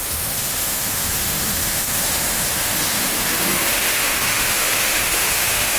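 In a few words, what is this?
rain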